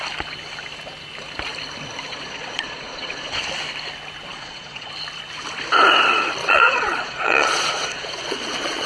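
Sea kayak paddle strokes in calm water: the blades dipping and dripping with gentle trickling and gurgling around the hull, and a few louder splashes about two-thirds of the way through.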